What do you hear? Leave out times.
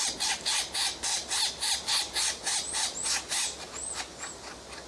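Green woodpecker nestlings begging from the nest hole while an adult feeds them.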